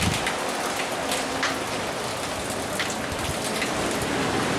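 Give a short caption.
Steady rain falling on a swimming pool's water and a wet brick patio.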